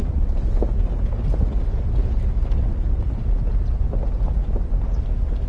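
Car driving slowly on a gravel road: a steady low rumble of engine, road and wind noise on the microphone, with scattered small clicks of stones under the tyres.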